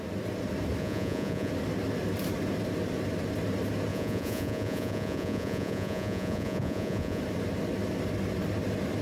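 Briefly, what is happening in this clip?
Steady mechanical hum with a rushing noise, like a running kitchen fan.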